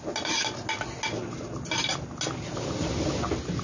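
A metal utensil clinking and scraping against a cooking pot while soup is stirred, a quick run of clinks over the first two and a half seconds, followed by an even background hiss.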